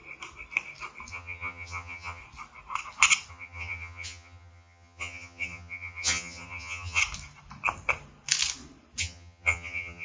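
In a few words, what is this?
tweezers scraping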